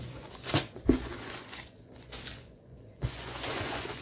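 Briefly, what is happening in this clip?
Cardboard shipping box being opened by hand, with irregular bursts of tearing and scraping as packing tape comes away and the flaps are pulled back.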